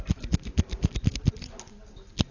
Sound effects > Objects / House appliances
I use my mechanical pencil and click it multiple times.